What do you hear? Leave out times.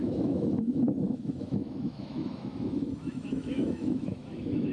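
BriSCA Formula 1 stock cars racing, their V8 engines running together as a continuous rough din that rises and falls as the pack circulates.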